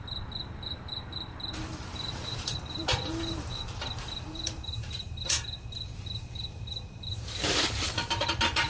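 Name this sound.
cricket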